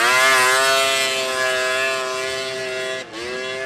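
Snowmobile engine revving up and then held at high, steady revs, with a brief dip in revs about three seconds in before it climbs back.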